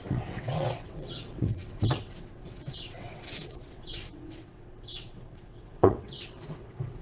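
Hands patting and pressing salt dough on a silicone baking mat over a counter, with a few dull thumps, the loudest about five and a half seconds in. Short, high chirps come and go throughout.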